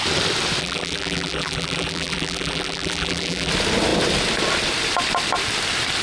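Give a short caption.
Food frying in a cast-iron cauldron over a wood fire.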